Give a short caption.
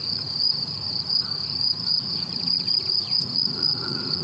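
Crickets stridulating.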